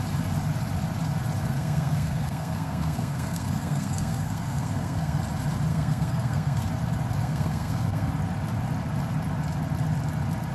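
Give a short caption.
Steady low mechanical hum that does not change throughout, with a few faint clicks.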